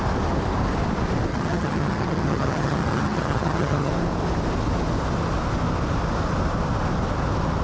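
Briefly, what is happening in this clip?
Motorcycle cruising at a steady highway speed: a constant rush of wind on the microphone over a low, even engine hum.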